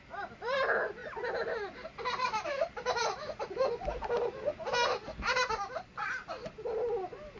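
Small children squealing and laughing in short, high-pitched bursts as they wrestle on the floor, with a few low bumps about halfway through.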